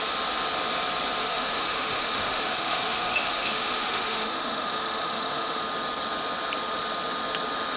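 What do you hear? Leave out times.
Steady background hiss, with a few faint light clicks and ticks of small parts being handled on the workbench.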